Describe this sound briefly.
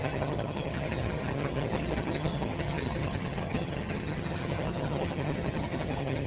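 Freight train cars rolling past close by: steel wheels running on the rails with a steady rumble as covered hoppers and a tank car go by.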